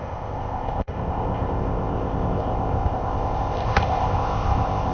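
The 2011 Jeep Grand Cherokee's 5.7-litre Hemi V8 idling at its exhaust tip, a steady low rumble. The sound cuts out briefly about a second in.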